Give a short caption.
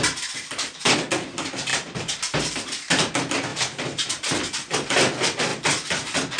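Rhythmic knocking and tapping of desk items on folding tables, played as percussion by several people.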